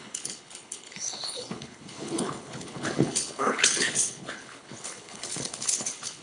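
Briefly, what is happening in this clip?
A Rhodesian Ridgeback and a Jack Russell puppy play-fighting: short, irregular dog vocal sounds mixed with scuffling noises.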